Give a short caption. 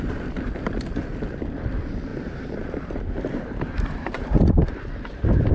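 Wind rushing over the microphone and tyres rolling over leaf-covered dirt as an electric mountain bike descends fast, with many small clicks and rattles from the bike.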